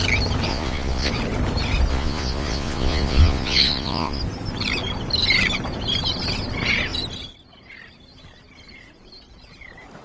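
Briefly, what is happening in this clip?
A flock of South American terns calling over and over with short, high cries, over the low steady hum of a boat's idling motor.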